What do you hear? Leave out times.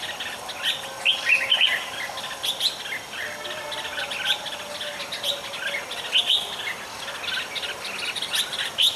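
Red-whiskered bulbuls chirping in short, repeated phrases.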